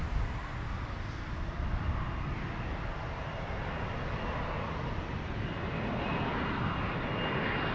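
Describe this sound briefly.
Embraer Legacy 600 business jet on final approach with gear down, its twin Rolls-Royce AE 3007 turbofans giving a steady rumble with a high whine.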